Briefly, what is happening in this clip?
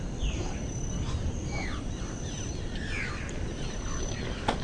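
Forest birds calling all through: many short descending whistles and quick repeated trilled phrases from several birds, over a thin steady high insect tone.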